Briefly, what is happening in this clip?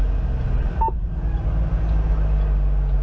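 Cab noise of a Pierce Velocity fire engine under way.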